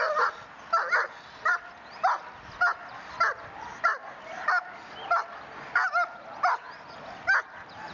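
A 10-month-old German Shepherd barking at a protection-training helper, a steady run of sharp, high barks about one every half second or so.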